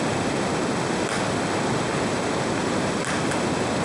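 Two short, crisp snaps about two seconds apart, as a raw cauliflower head is broken apart into pieces by hand over a wooden cutting board.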